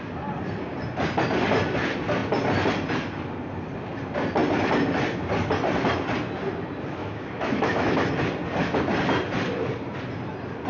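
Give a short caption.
Container freight train rolling past at close range.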